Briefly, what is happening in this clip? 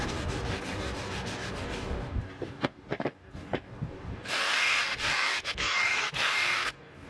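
Sandpaper rubbed back and forth by hand over a wooden speaker enclosure, a steady scratchy hiss.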